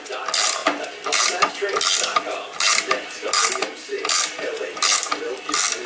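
Ratcheting wrench clicking in short strokes, about one burst every three quarters of a second, as it turns a Pitman arm puller's forcing screw to press a bushing out of a trailing arm. The bushing is almost out.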